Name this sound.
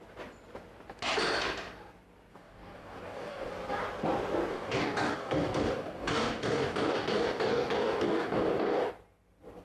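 scraping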